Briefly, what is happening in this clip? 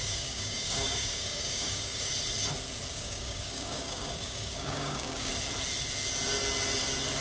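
Rotary carving handpiece with an inverted-cone bit grinding wet fire agate under a water drip: a steady hiss.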